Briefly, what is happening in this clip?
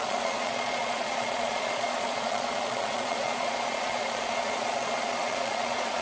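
Hand-held hair dryer running steadily on one setting, a constant airflow rush with a steady hum, blowing over a craft board to dry freshly applied paste.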